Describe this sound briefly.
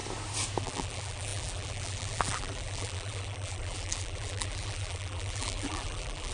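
A small hand digging tool working into soil and leaf litter, giving a few scattered short scrapes and knocks.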